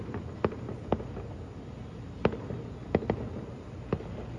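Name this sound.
fireworks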